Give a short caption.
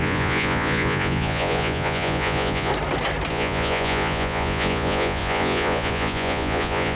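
Heavy rain and hail pelting the roof and windscreen of a Ford Ranger pickup, heard from inside the cab as a dense, steady patter.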